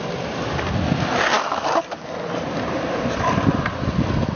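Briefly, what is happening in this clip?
Longboard wheels rolling on pavement, a steady grinding rumble with hissing scrapes.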